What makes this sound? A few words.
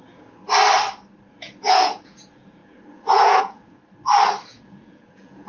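breathing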